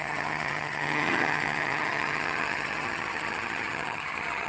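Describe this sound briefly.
VST Shakti MT 270 mini tractor's diesel engine running under load as it pulls a ridger through the soil.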